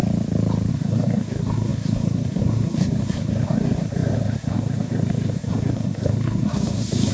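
Domestic cat purring steadily close to the microphone, the low rumble swelling and easing in a regular rhythm. A brief soft rustle comes near the end.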